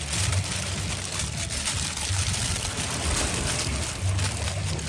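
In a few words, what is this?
aluminium foil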